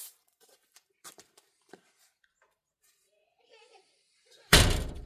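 A single loud thud near the end, dying away quickly, after a few faint clicks.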